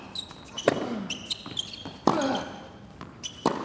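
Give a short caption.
Tennis rally on a hard court.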